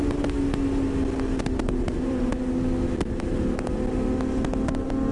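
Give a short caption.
Kawasaki Z900's inline-four engine pulling hard in a high gear at around 160 to 180 km/h, its pitch climbing slowly as the speed builds, under heavy wind rush.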